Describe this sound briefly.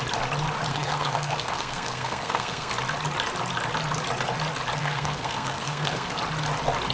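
Small bamboo tabletop fountain running: a steady trickle of water falls from a bamboo spout onto pebbles in a bowl. A low hum runs underneath.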